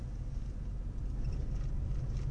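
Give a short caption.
Car driving on a paved road, heard from inside the cabin.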